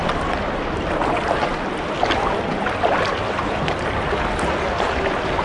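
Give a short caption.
Sea kayak being paddled through calm sea: paddle blades dipping and splashing with each stroke over a steady wash of water along the hull.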